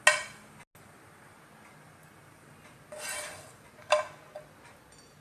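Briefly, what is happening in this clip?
A spatula clinking against a ceramic plate as poha is served onto it.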